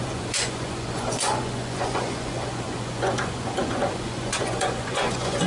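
Plastic clicks and light ticks of power supply cable connectors being handled and pushed into place inside a desktop PC case: two sharper clicks in the first second and a half, then a run of smaller ones, over a faint steady hum.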